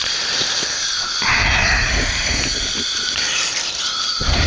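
Dental micro-suction tip hissing steadily as it draws air at the implant site, with a louder rush of suction about one and a half seconds in and again near the end.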